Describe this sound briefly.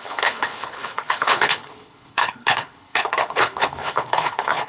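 Hand screwdriver turning a screw into the metal and plastic body of a Hoover Junior U1034 vacuum cleaner, with irregular clicks and small knocks of the screw, driver and parts being handled.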